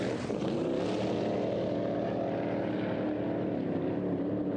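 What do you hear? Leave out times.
High-performance powerboat engines running at full throttle on passes by the camera.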